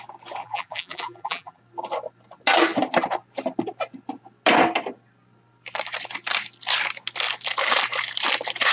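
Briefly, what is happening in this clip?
A sealed trading-card box being opened and handled: scattered knocks, taps and scrapes of cardboard and a tin being moved.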